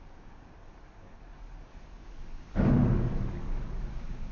Dinant, Belgium - Charlemagne bridge
Recording of the Charlemagne bridge from the outside. The impact noises come from the seals.
29 September 2017, ~10:00